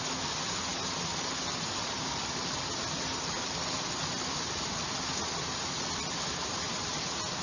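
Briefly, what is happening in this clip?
Small stone garden waterfall: water pouring steadily over the rocks into a shallow pool, a constant even rush.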